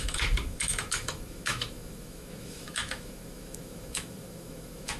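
Computer keyboard typing: a quick run of keystrokes in the first second or two, then a few single key taps about a second apart.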